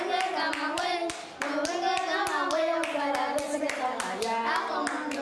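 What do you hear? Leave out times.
A group of children singing together while clapping their hands in a steady rhythm, with two short breaks in the singing.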